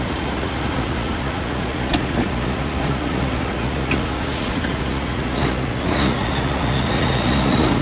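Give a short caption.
Caterpillar 3406B diesel of a Peterbilt 362 cabover semi running steadily as the truck drives, with a few light clicks.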